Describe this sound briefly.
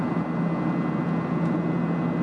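Steady cabin noise inside a Boeing 737-800 in flight: the low drone of its CFM56-7B turbofan engines and the rush of air past the fuselage.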